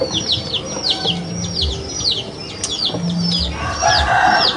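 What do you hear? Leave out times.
Chicks peeping.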